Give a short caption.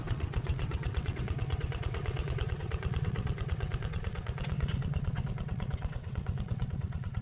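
Two-wheel walking tractor's engine running steadily with a fast, even chug as it works the field.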